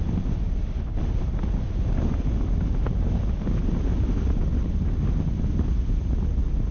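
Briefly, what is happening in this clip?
Wind buffeting the microphone.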